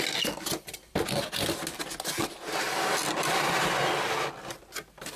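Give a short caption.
Cardboard and plastic game packaging being handled: a cardboard insert lifted out of the box and a clear plastic blister cover taken off a tray of miniatures. Irregular clicks, taps and knocks.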